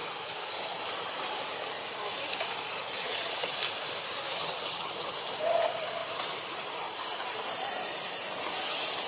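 Forest insects hissing at a high pitch, with a thin steady whine running under it. The hiss swells louder near the end.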